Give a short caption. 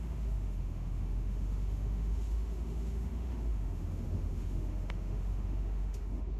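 Scania NewOmnicity city bus heard from inside the passenger cabin: the engine hums steadily at idle while stopped.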